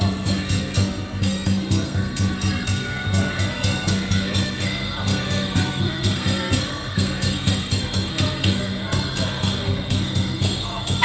集應廟停車場, Wenshan District, Taipei City - SoundMap20121128-2
November 2012